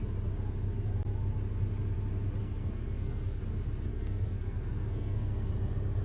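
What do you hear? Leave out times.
Car engine idling, heard from inside the cabin as a steady low rumble.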